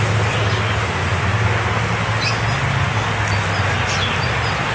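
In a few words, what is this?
cat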